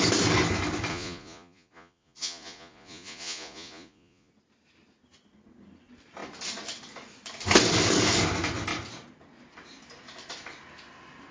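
Honda CR500 single-cylinder two-stroke engine being kick-started with the choke on, catching and running for a second or two before dying, twice: once at the start and again about seven and a half seconds in. It fires but won't stay running, which the owner suspects is the Smartcarb's weak throttle-valve spring letting the throttle open enough to bypass the choke circuit.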